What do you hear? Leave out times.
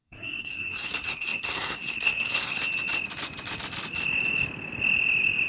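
Insects chirping.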